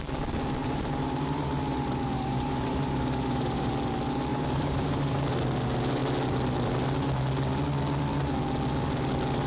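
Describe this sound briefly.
Tricopter's electric motors and propellers droning, heard from on board, with a hiss beneath.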